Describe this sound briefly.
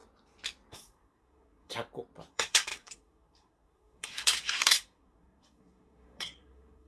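Metal spoon and tableware clinking and knocking against ceramic bowls and a plate: scattered short clinks throughout.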